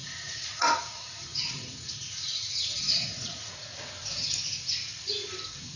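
Small birds chirping over and over, short high falling calls, with one sharp tap about half a second in.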